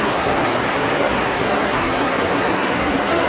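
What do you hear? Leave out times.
River water rushing over rocky rapids.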